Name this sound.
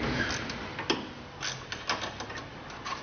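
ratchet wrench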